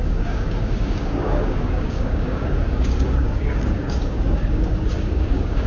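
Pedestrian-street ambience: footsteps on stone paving, passers-by talking and a low rumble of traffic.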